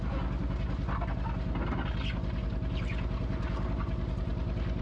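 Farmall B tractor's four-cylinder engine running steadily under load with an even, rapid firing beat as it pulls a weight-transfer sled.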